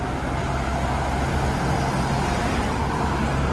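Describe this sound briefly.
Street traffic at a city intersection: cars and a truck passing with a steady engine and tyre noise.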